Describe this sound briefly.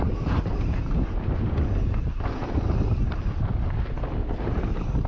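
Mountain bike descending a dirt trail at speed: wind rushing over the microphone, tyres rolling over the dirt, and scattered knocks and rattles from the bike over bumps.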